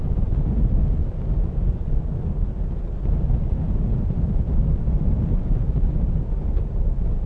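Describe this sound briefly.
Wind buffeting the microphone over a steady low rumble of a moving vehicle, recorded from a car driving alongside a camel race track.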